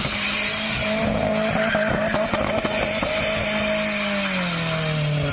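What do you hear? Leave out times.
Car drifting in circles: engine held at high revs with the tyres squealing against the concrete.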